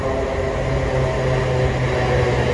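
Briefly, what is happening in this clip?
British Rail Class 317 electric multiple unit running into a station platform and braking to a stop. Its motor and wheel noise grows louder as it draws alongside, with whining tones falling in pitch as it slows.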